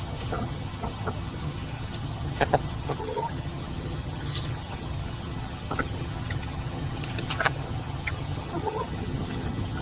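Hens clucking now and then, short scattered calls every second or two, over a steady high buzz of cicadas.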